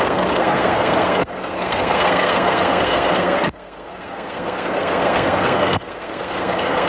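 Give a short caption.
Class 33 diesel locomotive's engine running while standing at the platform: a loud, noisy drone with a steady hum.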